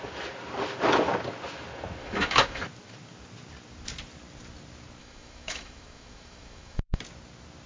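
Clothing being handled: fabric rustling in a few short brushes over steady background hiss. The sound cuts out for a moment about seven seconds in.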